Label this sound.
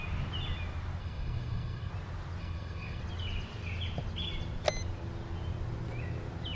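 chess game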